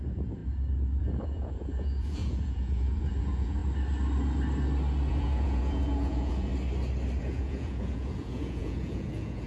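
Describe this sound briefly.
Diesel freight train approaching and passing close by: a low locomotive rumble that grows steadily louder.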